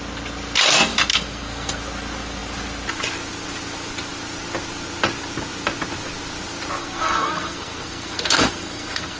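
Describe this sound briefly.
Bamboo boards and aluminium rails of a tent trailer's slide-out kitchen drawer being handled: irregular knocks and clacks, a few much sharper than the rest, over a steady low hum.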